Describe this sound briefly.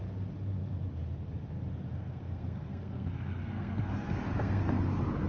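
Fire truck sirens rising and falling in long wailing sweeps over the low rumble of the trucks' engines as the apparatus pull away on a call.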